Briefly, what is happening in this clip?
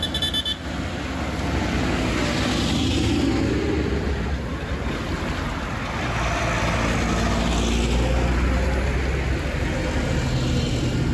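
A line of farm tractors, including a Fendt and a Massey Ferguson, driving past one after another on a wet road: diesel engines running and tyres hissing on the wet tarmac, the sound swelling and fading as each one goes by, several times over.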